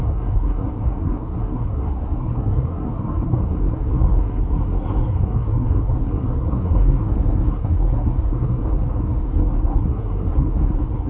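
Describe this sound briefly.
Steady road and engine rumble inside a car's cabin while it cruises at about 65 mph on a highway.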